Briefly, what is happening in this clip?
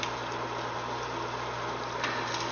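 Two spells of light crackling while shredded mozzarella is sprinkled by hand over a hot pasta bake on an oven rack.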